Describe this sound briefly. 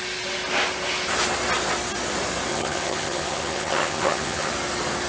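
A dog grooming blow dryer running steadily with a whooshing hiss and a steady hum as it is worked over a dog's coat.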